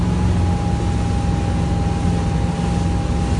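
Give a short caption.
Motorboat engine running steadily under load while towing tubes, with the rush of churning wake water. A steady thin whine sits on top of the engine's hum.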